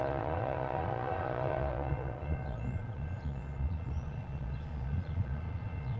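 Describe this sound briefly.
Multi-note air horn of a CN freight locomotive sounding long blasts for a crossing.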